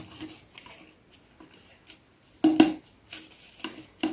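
Paint sponge dabbing through a paper stencil onto a painted curd pot: a few faint soft taps, with one louder brief dab a little past halfway.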